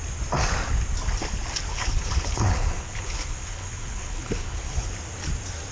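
Water splashing twice in a river, about two seconds apart, with a few smaller splashes between, over a steady low rumble of wind on the microphone.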